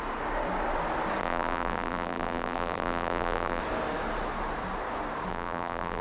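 Steady outdoor background noise: an even, constant rushing with no distinct events, its hiss a little duller after about half a second.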